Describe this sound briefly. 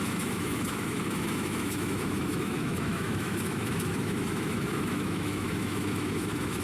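Kubota DC-70 combine harvester running steadily as it cuts rice: a continuous diesel engine drone mixed with the noise of the cutting and threshing machinery under load.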